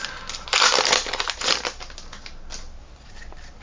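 Foil Pokémon Hidden Fates booster-pack wrapper crinkling and tearing, loudest about half a second in, followed by softer rustles of the cards being handled.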